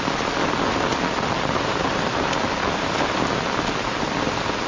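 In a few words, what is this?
rain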